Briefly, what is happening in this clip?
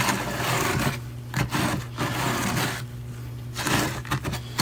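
Brother hand-crank drum carder turning, its fine-toothed metal carding cloth raking through Targhee wool blended with Angelina sparkle: dry, scratchy rasping strokes in uneven bursts, some single and some in quick runs, over a steady low hum.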